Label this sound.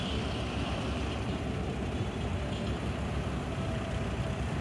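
combine harvester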